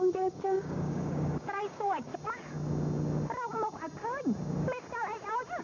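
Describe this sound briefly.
Film dialogue: women's voices speaking in short lines, with a steady low hum filling the pauses between them.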